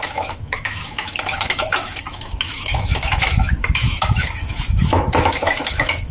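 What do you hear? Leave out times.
Metal spoon stirring liquid in a plastic measuring jug, clinking and scraping against the sides in quick irregular clicks as the salt, sugar and yeast dissolve in the water.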